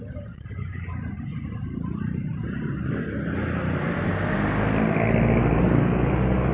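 Street traffic heard from a moving bicycle: a motor vehicle's engine hum under road noise, swelling over the second half and loudest about five to six seconds in.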